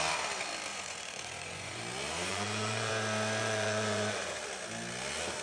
Soundscapes > Other
Stihl gas powered blower
Crew from Malamute Tree Services uses gas-powered backpack blower to clean wood debris from sidewalk and street in Riverdale neighbourhood of Whitehorse, Yukon. Recorded on handheld Zoom H2n in stereo on August 26, 2025.
city, gas-powered-blower, whitehorse, yukon, stihl, engine, noise, blower, leaf-blower, riverdale, field-recording, tree-pruning